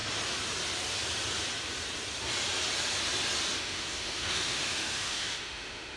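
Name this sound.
steam locomotive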